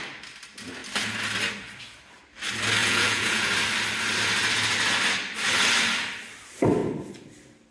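A small motor whirring for a few seconds, then a single loud thump about six and a half seconds in.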